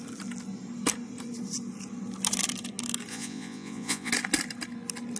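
Camera being handled and repositioned: scattered clicks, knocks and rustling, busiest about halfway through and again near the end, over a steady low hum.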